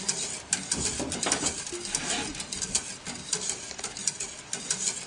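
A wire whisk stirring caramel sauce in a metal saucepan, its wires ticking rapidly against the pan as the sauce heats toward a boil.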